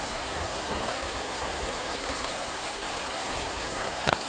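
Shallow, stony mountain river running over rocks: a steady rush of flowing water. A single brief sharp click sounds near the end.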